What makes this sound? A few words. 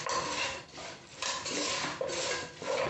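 spatula stirring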